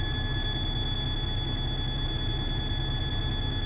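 A DAF XF95's dashboard warning buzzer holding one continuous high tone over the low, steady run of the truck's six-cylinder diesel at idle, heard inside the cab. The buzzer sounds with the red STOP lamp lit for low air pressure and a brake-system warning, after moisture froze in the air lines.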